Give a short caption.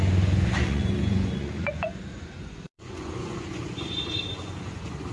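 A road vehicle's engine running steadily on the move, with a low hum. It comes in three short clips cut together.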